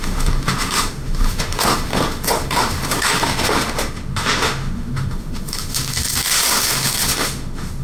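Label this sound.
wrapper tearing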